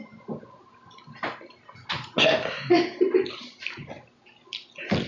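A person chewing a mouthful of candy-coated chocolates, with one loud cough about two seconds in, followed by short throaty sounds.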